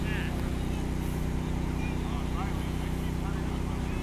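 Spectators calling out to BMX riders during a race, a few short high shouts, over a steady low hum.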